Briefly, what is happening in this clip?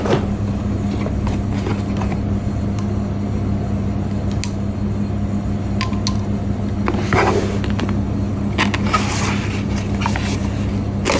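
Hands handling white cardboard packaging and paper cards.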